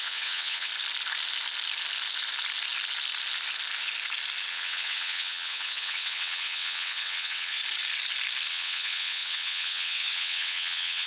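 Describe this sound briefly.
Garlic, cherry tomatoes and broccoli frying in olive oil in a cast-iron skillet over charcoal: a steady, even sizzle.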